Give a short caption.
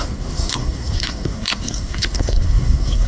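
A person eating rice and chicken by hand: a loud, short slurp as a handful goes into the mouth.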